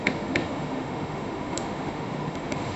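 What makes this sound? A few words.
computer mouse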